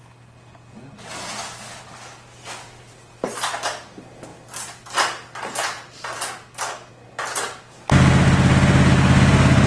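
Scattered light clicks and knocks. About seven and a half seconds in, a pickup truck's engine starts to be heard abruptly, running loud and steady after a quick start.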